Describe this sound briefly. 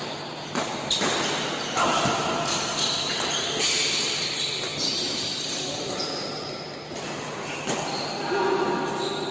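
Badminton rally: rackets strike the shuttlecock with a string of sharp hits, echoing in a large hall.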